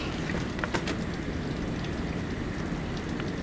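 Heavy hurricane rain falling steadily, a dense even hiss, with a few sharp taps about half a second in.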